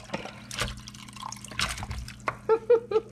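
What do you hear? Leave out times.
Cooled chicken broth and the boiled chicken pieces and vegetables pouring from a stock pot into a plastic colander: liquid trickling and dripping.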